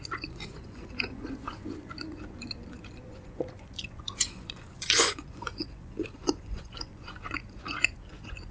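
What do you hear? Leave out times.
Close-miked chewing of spaghetti: irregular wet mouth smacks and clicks, with four louder short bursts spread through.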